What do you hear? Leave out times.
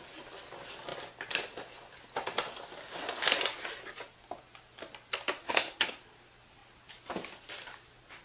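Cardboard window box being opened and a clear plastic blister tray slid out of it.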